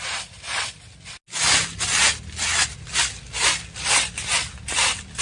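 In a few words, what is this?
broom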